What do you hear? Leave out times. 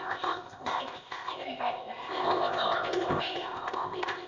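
Audience clapping and cheering in reaction to a line of a spoken-word poem, with scattered claps and voices calling out over it.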